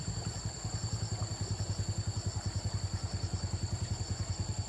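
Motorcycle engine running at low speed, a steady low putter of about ten beats a second that grows louder after about a second.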